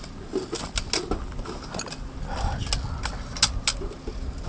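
Irregular sharp metallic clicks and clinks, about eight of them, from rifles and gear being handled, over a low rumble of wind on the microphone.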